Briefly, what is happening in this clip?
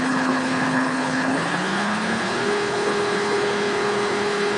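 The engine and hydraulic drive of a piling rig's power unit run under load.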